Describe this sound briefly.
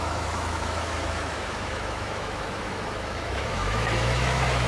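Cars driving slowly across the level crossing and past the microphone as traffic resumes after the barriers lift, engines running at low speed.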